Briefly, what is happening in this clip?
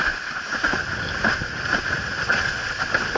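Water rushing and sloshing against a windsurf board's hull as it planes across choppy water, a steady hiss with low rumbling swells and a few sharp knocks from the board slapping the chop.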